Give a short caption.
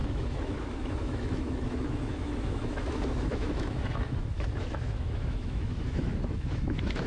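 Wind rushing over a GoPro's microphone and tyres rolling on a dirt trail as a mountain bike is ridden at speed.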